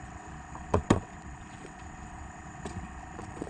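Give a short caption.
Handling noise from a small fishing boat and tackle.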